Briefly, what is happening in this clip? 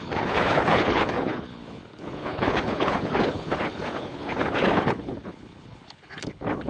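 Motorbike engine running under heavy wind buffeting on the microphone as the bike is ridden.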